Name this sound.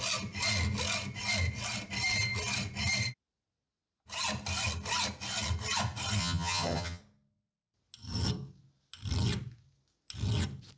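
hand tool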